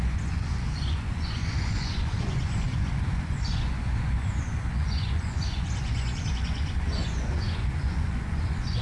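Small birds chirping, short falling calls repeated every second or so with a quick trill about six seconds in, over a steady low rumble.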